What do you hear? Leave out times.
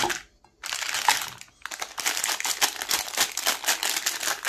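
Shiny Magnum Double ice cream wrapper crinkling as hands handle it. It comes in several bursts.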